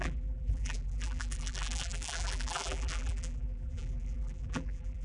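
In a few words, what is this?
card pack wrapper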